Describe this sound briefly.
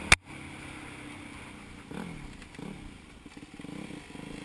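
Off-road dirt bike engine running on a trail ride, revving up and falling back again and again with the throttle, over rattles and knocks from the rough ground.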